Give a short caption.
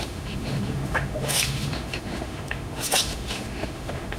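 A person slurping and chewing instant noodles eaten with chopsticks: irregular wet mouth smacks and clicks, with a few longer slurps.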